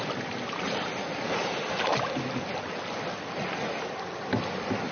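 Water sloshing and splashing around a small wooden canoe being paddled, with a few brief splashes or knocks from the paddle strokes, and wind on the microphone.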